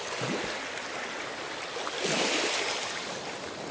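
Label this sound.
ocean waves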